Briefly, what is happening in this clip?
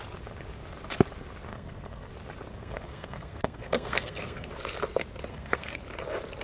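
Crabs and vegetables cooking in a steaming wok, stirred with a wooden spatula: scattered clicks and knocks of the spatula against crab shells and the pan over a light crackle.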